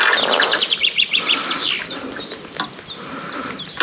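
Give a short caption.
A hooked chub being played in on a float rod close to the bank.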